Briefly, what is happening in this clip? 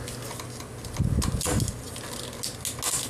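Small plastic transforming robot toy being handled and reconfigured: clicking and ticking of its joints and parts snapping into place, with a couple of louder dull rubbing sounds from the figure being shifted in the hands.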